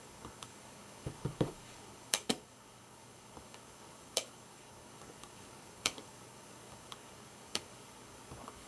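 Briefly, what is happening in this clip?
Small wooden-handled rubber stamp being inked and pressed onto paper.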